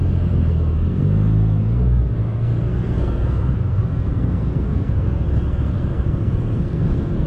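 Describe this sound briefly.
Scooter engine running as the rider pulls away from slow traffic and speeds up.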